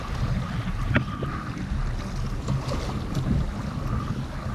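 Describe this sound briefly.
Strong wind buffeting the microphone over choppy sea washing around a fishing kayak, with a few sharp knocks.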